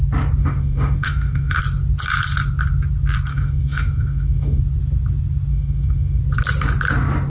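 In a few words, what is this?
pegs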